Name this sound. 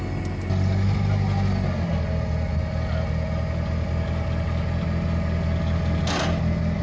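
forklift engine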